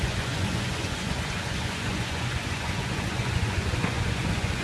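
Steady rushing noise of wind buffeting the microphone, with a constant rain-like hiss of water running into the fountain pool.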